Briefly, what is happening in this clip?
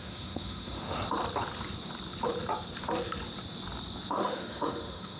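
Night insects chirring, a steady high-pitched drone of several tones.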